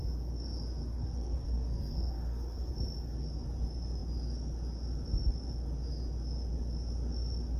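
An insect trilling steadily, one high-pitched continuous tone that pulses slightly, over a low steady hum.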